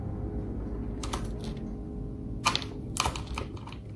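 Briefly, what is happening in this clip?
Typing on a laptop keyboard: short irregular runs of key clicks with pauses between them.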